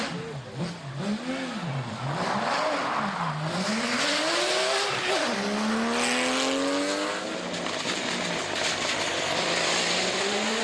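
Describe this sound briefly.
Rally car engines revving hard, the pitch climbing and dropping again and again as the drivers shift gears and lift off through the stage.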